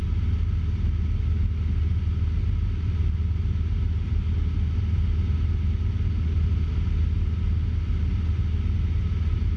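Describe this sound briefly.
Cessna 150's Continental O-200 four-cylinder engine and propeller droning steadily in flight, with a low hum and a faint steady higher whine over the rushing air.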